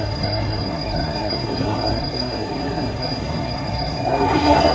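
Indian Railways electric locomotives standing with their machinery running: a steady low hum and a thin, steady high-pitched whine. About four seconds in, a louder pitched tone with several overtones joins.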